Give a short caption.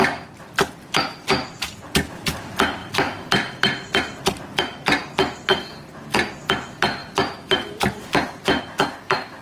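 Rhythmic chopping on a wooden block, probably a cleaver, with a short metallic ring on some strokes.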